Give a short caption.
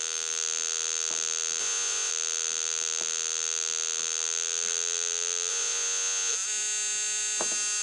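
Flyback transformer driven by a 555-timer ignition coil driver, whining steadily at its switching frequency as a buzzing tone with many overtones.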